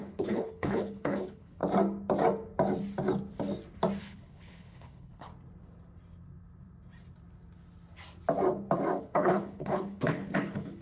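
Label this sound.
scraping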